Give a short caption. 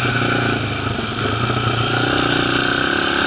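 Dirt bike engine pulling up through the gears, its pitch climbing and dropping back at each shift, with wind rushing past.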